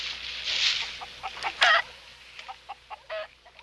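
Chickens clucking, a few short calls, over a soft hiss of background noise that fades after the first second and a half.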